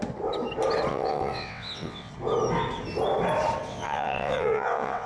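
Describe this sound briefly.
Female Staffordshire terrier crying for attention: several bursts of pitched, gliding whines and yelps.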